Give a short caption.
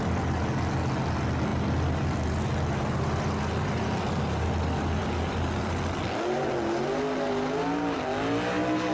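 Gasser drag cars, a 1941 Willys pickup and a 1951 Anglia, both with superchargers, running loudly at the strip.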